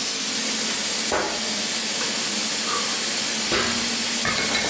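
Steady hiss of air from a plasma cutter running just after its torch has cut through a steel I-beam, with a few light knocks about a second in and again near the end as the cut-off steel is handled.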